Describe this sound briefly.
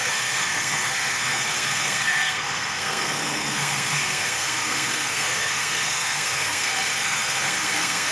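Vertical band saw running and cutting sal wood planks: a loud, steady hiss.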